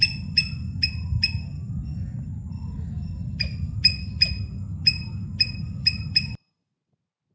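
A sound clip played from a presentation slide: a run of sharp, ringing clinks, roughly three a second with a pause of about two seconds in the middle, over a steady low rumble. It cuts off suddenly about six and a half seconds in.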